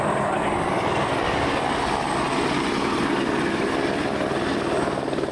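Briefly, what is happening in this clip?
A helicopter flying low and setting down: its turbine and rotor run steadily and loudly, with the rapid, even chop of the main rotor blades.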